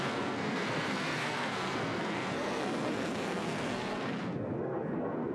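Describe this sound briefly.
Kalibr cruise missiles launching from warships.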